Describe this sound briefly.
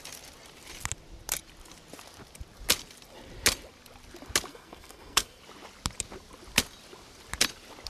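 Machete chopping through brush and small branches.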